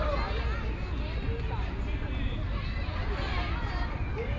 碧湖公園, Taipei City - Kids play area
Sitting in the park, Kids play area
Binaural recordings
Taipei City, Taiwan, 15 March 2014, 16:49